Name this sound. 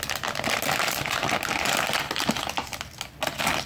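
plastic bag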